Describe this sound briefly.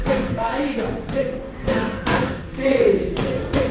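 Sharp slaps and thuds of Muay Thai punches and kicks landing on boxing gloves and bodies in sparring, a dozen or so scattered strikes, under an indistinct man's voice.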